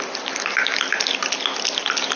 Sound effects > Animals
older cat drinking water schlop
12 year old cat Plombette drinks water. Very faint sound. Recorded with Zoom H2.
drinking, water